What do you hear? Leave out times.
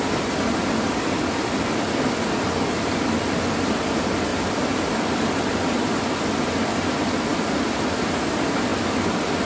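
Water pouring over a small concrete weir into a fast river current: a steady, unbroken rush.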